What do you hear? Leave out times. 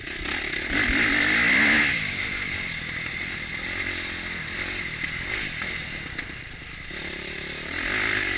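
Motocross bike engine heard from onboard, revving hard and dropping off again and again as the rider works the throttle and gears around a dirt track.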